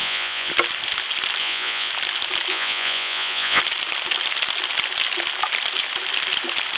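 Steady rain falling, with drops pattering and ticking, and two sharper, louder drop hits about a second in and about four seconds in.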